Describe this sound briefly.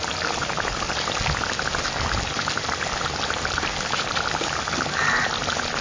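Thick fish curry bubbling steadily in a steel kadai, with many small pops, while a steel ladle is stirred through it.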